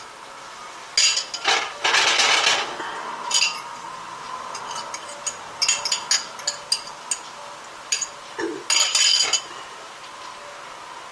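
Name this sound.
fork and bowl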